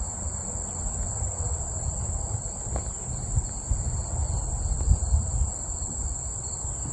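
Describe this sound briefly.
Steady high-pitched chorus of summer field insects, an unbroken shrill trill, over a low rumble.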